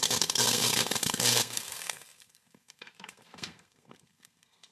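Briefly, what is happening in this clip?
A burning, sparking circuit board crackling and popping: irregular sharp cracks.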